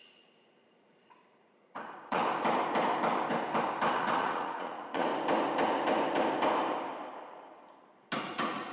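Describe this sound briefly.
Hammer beating out dents in the steel rear fender of a Mitsubishi L200 pickup: two long runs of rapid, ringing blows on the sheet metal.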